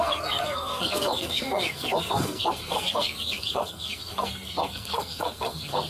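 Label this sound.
chicken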